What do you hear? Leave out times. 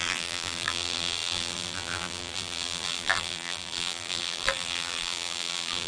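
Brazing torch flame hissing steadily on copper refrigerant line joints, with small crackles and ticks through the hiss.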